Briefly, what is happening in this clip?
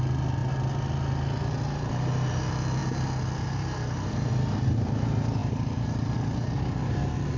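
Four-wheeler (ATV) engine running steadily while riding along a trail, a low even drone.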